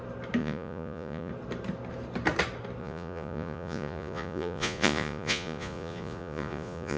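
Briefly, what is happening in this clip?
Tupperware Power Chef pull-cord chopper being pulled again and again, its cord mechanism and spinning blades making short irregular clicking strokes as it chops carrots, celery and onion.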